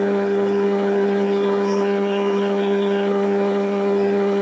`Massive electical transformer